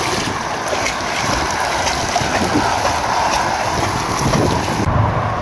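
A dog splashing into choppy water and swimming away, with wind rumbling on the microphone.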